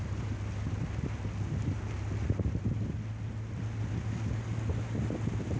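Boat motor running with a steady low hum as the boat travels through floodwater. Irregular gusts of wind buffet the microphone.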